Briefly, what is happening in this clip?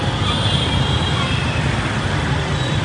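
Dense street crowd moving with motorcycles and three-wheeled taxis: a steady din of engines and voices.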